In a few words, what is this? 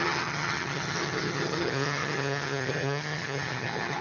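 snowmobile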